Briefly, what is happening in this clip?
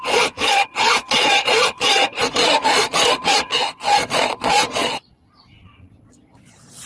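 Steel sword blade being abraded.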